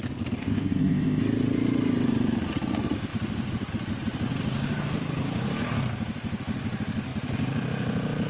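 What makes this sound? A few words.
dirt bike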